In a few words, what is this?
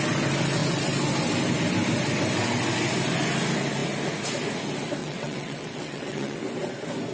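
train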